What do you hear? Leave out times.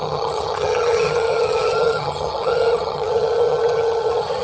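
Radio-controlled model dump truck running, its steady motor hum mixed with engine noise from a sound module.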